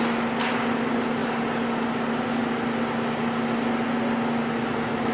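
Diesel engine of a mobile truck crane running steadily under load while it hoists a heavy girder, a continuous drone with a steady hum.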